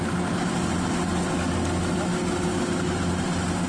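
Kubota DC93 combine harvester's diesel engine running steadily under load as the machine cuts and threshes rice, a constant low hum over mechanical noise.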